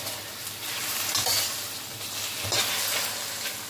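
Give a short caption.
Metal spatula stirring and scraping in a wok of food sizzling in hot oil.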